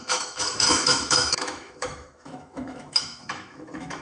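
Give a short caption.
Mounting nut spun by hand onto the threaded shank of a faucet valve.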